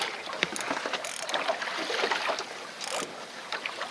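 Water lapping and splashing against the side of a drifting fishing boat, with scattered small clicks and two short bursts of hiss, about a second in and again about three seconds in.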